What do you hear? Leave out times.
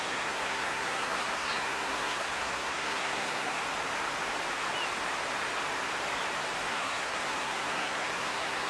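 Steady rushing of flowing water, as from a stream or weir.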